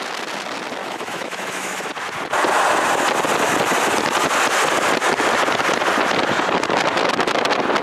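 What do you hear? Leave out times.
Wind rushing over the microphone and road noise from a car moving at highway speed, filmed out of an open window.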